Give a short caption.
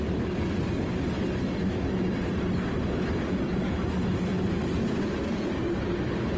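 Train passing close by.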